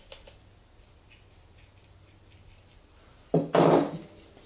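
Light plastic clicks and ticks from a car door lock actuator being handled and its lever worked by hand on a wooden bench. A brief loud pitched sound comes about three and a half seconds in.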